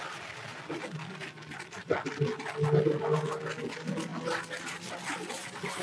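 Motorcycle engine running at low, steady revs, a low hum that comes in about one and a half seconds in, with scattered light clicks.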